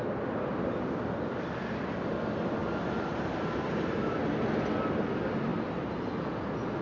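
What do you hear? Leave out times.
KD55 diesel locomotive hauling a train of tank wagons, its engine running as it approaches at low speed and draws to a halt.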